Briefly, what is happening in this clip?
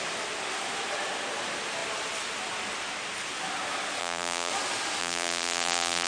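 Muffled, steady rushing water noise heard with the microphone submerged in a swimming pool.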